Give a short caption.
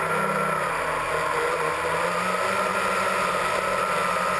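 Quadcopter drone's motors and propellers running in flight, a steady buzzing whine whose pitch wavers slightly up and down as the motors adjust speed.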